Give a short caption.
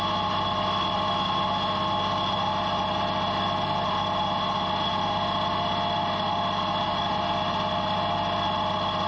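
Oliver-built farm tractor engine running steadily under load, pulling a plow through sod.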